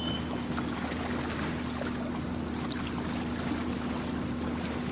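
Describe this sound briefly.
A small boat's motor running steadily under way, a constant hum at one pitch, with water washing along the hull.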